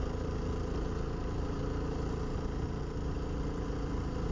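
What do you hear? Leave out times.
Yezdi Scrambler's single-cylinder engine running under way on the open road.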